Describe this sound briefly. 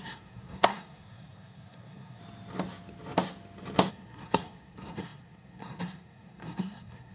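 Knife slicing shallots on a plastic cutting board.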